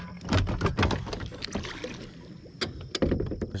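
A string of knocks, clunks and clicks of gear being handled on a fibreglass bass boat's deck, densest in the first second and a half, over a faint low steady hum.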